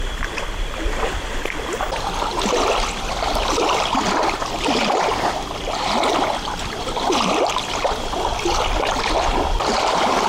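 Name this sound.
lake waves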